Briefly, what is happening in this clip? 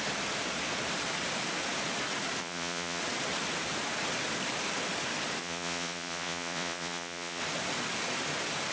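Cascading waterfall: a steady, even rush of falling water that does not change in loudness.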